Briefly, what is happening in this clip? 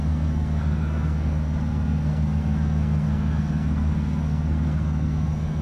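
An engine droning steadily at one unchanging speed, a deep, even hum.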